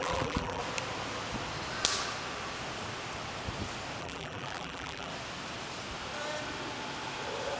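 Steady background hiss and murmur of a busy aquarium viewing area, with faint distant voices and one sharp click about one and a half seconds in.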